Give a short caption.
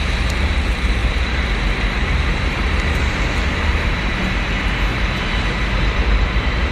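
Steady outdoor rumble, mostly deep and flickering, of road traffic around a city building site.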